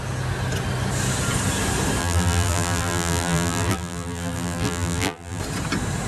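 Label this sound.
machine hum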